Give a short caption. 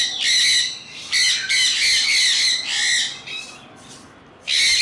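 Sun conures screeching over and over, harsh shrill calls in quick succession with a few brief pauses.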